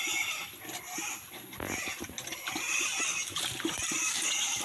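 Newborn piglets squealing in high, wavering cries, with scattered sharp clicks and knocks.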